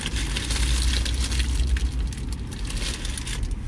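Paper burger wrappers crinkling and rustling in hand as the burgers are handled and unwrapped, a dense irregular crackle over a steady low hum.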